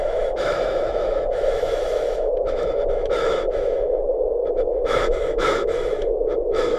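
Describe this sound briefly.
A man struggling for breath.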